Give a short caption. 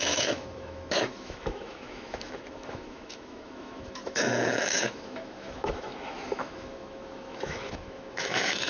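Welder tack-welding steel square tubing.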